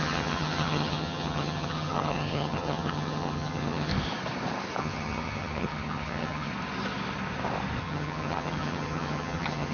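A 2002 Cadillac Escalade's Vortec HO V8 idling steadily. The low hum thins for a couple of seconds around the middle, then comes back.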